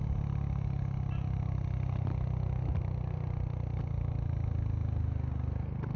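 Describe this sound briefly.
Royal Enfield Classic 350's single-cylinder engine and exhaust running on the move, the low exhaust note shifting up and down in pitch several times.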